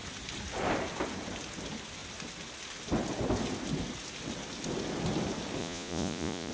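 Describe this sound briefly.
Thunderstorm: steady rain falling throughout.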